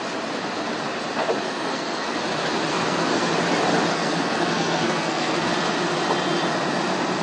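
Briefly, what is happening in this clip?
Caterpillar 120K motor grader at work: its diesel engine running steadily under load while the blade scrapes and grinds across the dirt roadbed, a continuous loud mechanical rumble with a faint steady drone in it.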